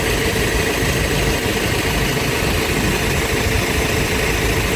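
A steady machine hum, with a faint steady tone running through it.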